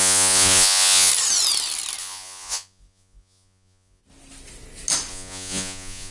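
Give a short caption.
Light clicks and knocks of metal tool parts being handled.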